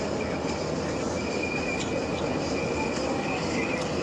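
Steady machinery noise from a large warship: a low rumble with an even high-pitched whine running over it.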